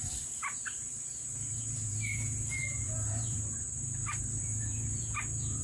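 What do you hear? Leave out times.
Birds chirping and calling now and then.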